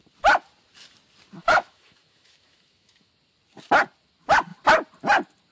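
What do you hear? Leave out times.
Dachshunds barking excitedly at a mole's burrow as they hunt it: short, sharp yaps in irregular bursts, some in quick runs of three or four.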